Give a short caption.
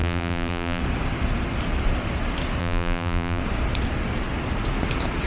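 Steady city street traffic noise: vehicles passing on a rain-wet avenue.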